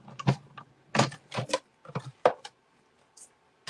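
Full-size Stampin' Cut & Emboss die-cutting machine running a tag die and paper through its rollers: a string of irregular clicks and knocks, thinning out after about three seconds with one more knock near the end.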